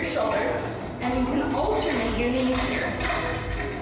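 A woman's voice, with light metallic clinks from the TRX suspension straps' buckles as the straps swing during knee drives.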